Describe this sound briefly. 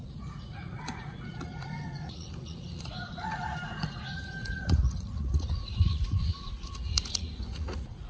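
A metal pick and screwdriver scrape and tap on a dirt-caked plastic radio case.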